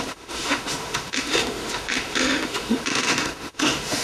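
Push-button switch on a Zenith 7H820 radio being pressed and worked by hand: irregular clicks and scraping, with one sharp click near the end. The switch is not working right.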